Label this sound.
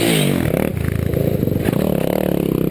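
ATV engine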